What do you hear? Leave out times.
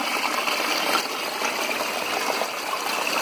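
Small waterfall of rainwater spilling over a rock ledge into a shallow pool: a steady trickling splash.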